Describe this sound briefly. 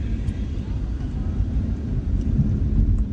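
Steady engine and road rumble heard from inside a car's cabin while driving through city traffic.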